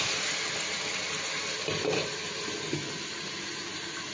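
Boneless chicken pieces sizzling as they fry in oil in a pan. About two seconds in come two knocks as the glass lid goes on, and the sizzle is quieter after that.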